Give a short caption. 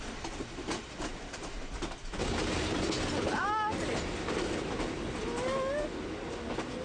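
Passenger train running along the track, heard through an open carriage doorway, with a steady rumble and its wheels clicking over the rail joints.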